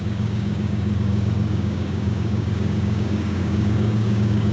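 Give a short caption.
Diesel locomotives leading a freight train approaching, their engines a steady low drone that grows gradually louder.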